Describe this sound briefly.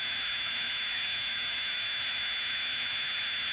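Steady in-flight noise of a Piper Cherokee single-engine plane in cruise: an even hiss with a constant high-pitched whine running through it, unchanging throughout.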